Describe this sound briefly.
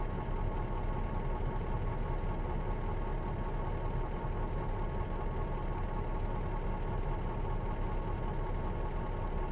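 Diesel engine of a Mitsubishi Fuso Aero Bus KL-MS86MP coach idling steadily, with a steady whine above the engine hum.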